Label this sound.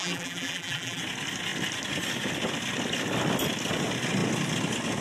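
outboard motor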